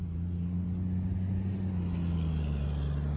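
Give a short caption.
2008 Harley-Davidson Road Glide's V-twin engine idling steadily.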